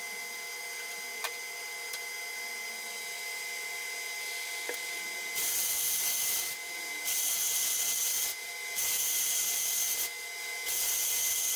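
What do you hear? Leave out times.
Metal-turning lathe running with a steady whine while the cutting tool bites into a gunmetal bar in about six short bursts of harsh cutting noise.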